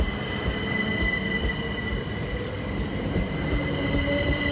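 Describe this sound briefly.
Southern Class 377 electric multiple unit pulling out of the station, its traction motors whining in a tone that rises slowly as the train gathers speed, over a steady high-pitched whine and the clicking of wheels on the rails.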